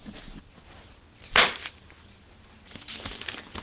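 A single sharp slap of a hand striking someone, about one and a half seconds in, followed near the end by faint rustling of movement.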